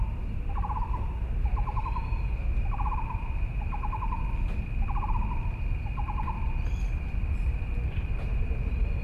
內湖區湖濱里, Taipei City - Community and Parks
Frogs sound, Insects sound, Birdsong, Dogs barking, Traffic Sound
Taipei City, Taiwan, 4 May 2014